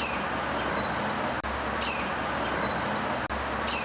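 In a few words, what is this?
bird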